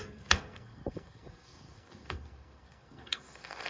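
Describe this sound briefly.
Service-body compartment doors and their latches being worked: a string of sharp clicks and knocks at uneven intervals.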